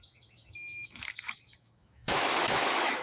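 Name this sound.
pistol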